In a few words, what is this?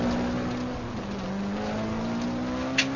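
truck engine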